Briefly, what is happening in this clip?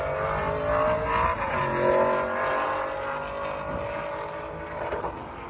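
Two drag-racing cars' engines at full throttle, accelerating down the strip with pitch climbing and dropping back at gear changes.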